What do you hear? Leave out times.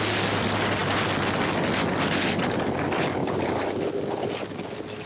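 Sportbike inline-four engines at hard acceleration.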